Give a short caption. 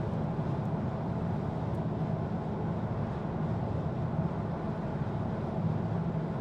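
Steady road and engine noise inside a car cruising at motorway speed, a low, even rumble that does not change.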